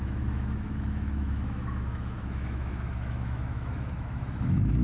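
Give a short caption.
Road traffic: a car engine running steadily at low speed.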